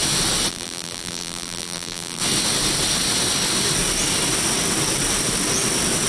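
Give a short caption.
Steady rain-sound ambience.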